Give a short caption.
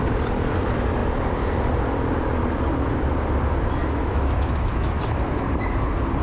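City street traffic heard from a moving bicycle: a steady low rumble of motor vehicles and road noise.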